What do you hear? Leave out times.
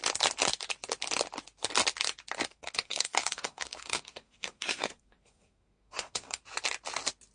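Plastic lollipop wrappers being peeled and torn open by hand: irregular crinkling and crackling.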